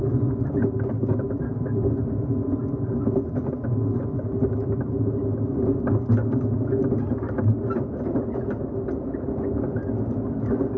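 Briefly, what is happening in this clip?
JNR 115 series 1000-subseries train's MT54 traction motors humming at a steady pitch as the train runs at an even speed, heard inside the motor car. Under the hum is a dense rumble of wheels on rail, with occasional sharp clicks.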